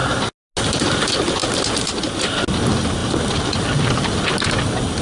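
Small metallic clicks and taps as steel change gears, washers and screws are handled and fitted by hand on a small lathe's gear train. The clicks come thick for a second or so, then thin out to a few faint ticks.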